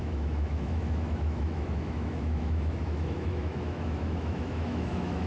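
E5 series Shinkansen train moving slowly alongside the platform: a steady low rumble with a wash of running noise.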